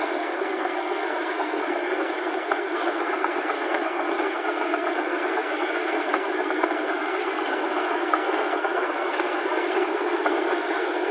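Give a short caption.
Massey Ferguson tractor engine running steadily as the tractor works through a flooded field, gradually getting louder.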